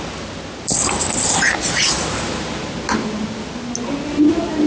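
Three sharp, single clicks about two seconds apart, from a computer pointing device clicking through web pages, with faint rustling after the first.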